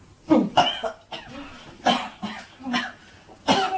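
A person coughing several times in short, irregular bursts.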